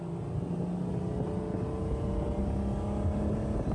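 Malibu Sunsetter ski boat's inboard V8 engine running steadily under way.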